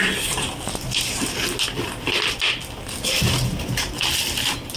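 Cardboard packing and paper documents being handled and pulled out of a printer box: rustling and scraping with a series of short sharp knocks, the loudest right at the start and about two and a half seconds in.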